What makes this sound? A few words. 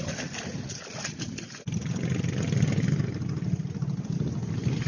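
water splash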